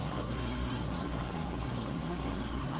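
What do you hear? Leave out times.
Kubota M6060 tractor's diesel engine running steadily as the tractor drives along a rough dirt track, heard loud and close from the operator's seat.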